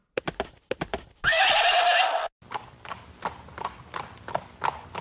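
A horse whinnying loudly for about a second, starting about one and a half seconds in, with hoofbeats clip-clopping before it and at a steady rhythm after it.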